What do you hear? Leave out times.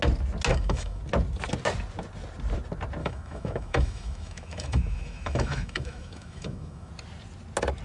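Scattered sharp clicks and knocks as iPads are fitted into their mounts on a small airplane's instrument panel, over a low rumble.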